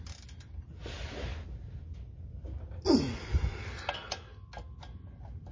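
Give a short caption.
Ratchet wrench clicking in short runs as the U-joint strap bolts at the rear axle's pinion yoke are tightened.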